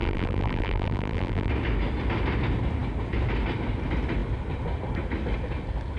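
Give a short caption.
Long passenger train rumbling and clattering across a concrete viaduct, the sound fading steadily as the train moves away.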